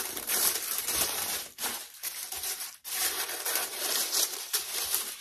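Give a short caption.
White tissue paper in a shoe box rustling and crinkling as it is unfolded and pushed aside by hand, in several spells with short pauses.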